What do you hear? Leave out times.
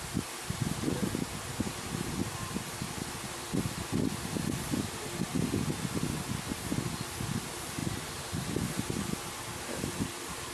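Hands braiding strands of yarn and handling crocheted fabric close to the microphone: irregular soft rustling and low handling bumps over a steady hiss.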